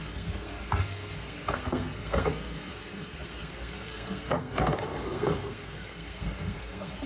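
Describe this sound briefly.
Potatoes being peeled and handled on a kitchen countertop: a hand vegetable peeler scraping potato skin, and a scattering of separate knocks as potatoes and tools are set down, over a steady background hiss.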